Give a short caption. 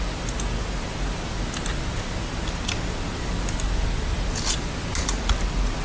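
Scattered clicks of a computer mouse and keyboard.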